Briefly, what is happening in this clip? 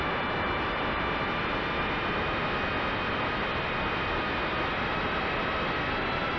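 Motor and propeller of an FPV model aircraft, heard from the onboard camera: a steady high whine over loud wind rush.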